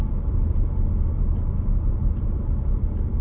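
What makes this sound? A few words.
car interior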